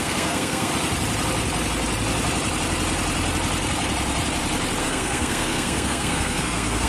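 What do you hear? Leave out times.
Shallow-pump diesel engine running steadily under load, driving a mustard oil screw expeller. It is loud and unbroken.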